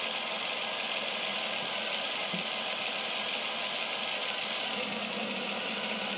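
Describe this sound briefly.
Mould King 11012 motorised toy roller coaster's electric motors and plastic drive train running with a steady whir. Its rubber drive wheels, slick with silicone spray, slip over the cars instead of pushing them along, so the cars stall.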